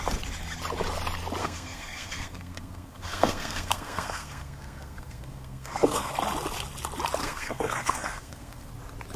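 A hooked bass thrashing and splashing at the water's surface as it is played in, in several short bursts with the biggest flurry a little past the middle.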